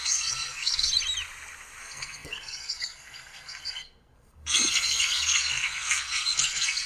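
A flock of white-faced whistling ducks calling: many high, clear whistles overlapping one another. About four seconds in they break off briefly, then resume as densely as before.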